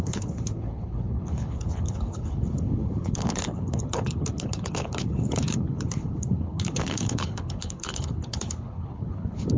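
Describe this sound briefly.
Road and engine noise inside a moving car's cabin, with scattered light clicks and rattles.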